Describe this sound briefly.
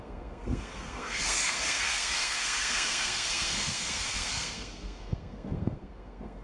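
SNCB AM08 (Siemens Desiro ML) electric multiple unit passing slowly over station tracks.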